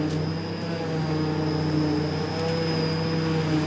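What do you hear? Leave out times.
A trailed JF forage harvester chopping grass silage behind a Fendt 820 Vario tractor, with a tractor alongside.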